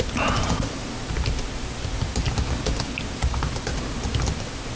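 Typing on a computer keyboard: scattered, irregular keystrokes as short shell commands are entered.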